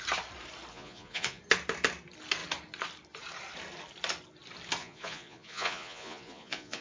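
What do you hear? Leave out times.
Wooden spoon stirring thick, cheesy macaroni goulash in a pot: wet squelching of the pasta, with irregular knocks and scrapes of the spoon against the pot.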